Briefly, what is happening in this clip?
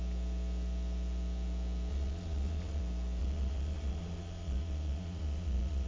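Steady electrical mains hum carried on the sound system's audio feed, a low buzz with a ladder of higher overtones.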